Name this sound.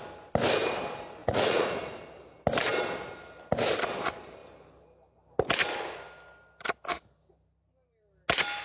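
rifle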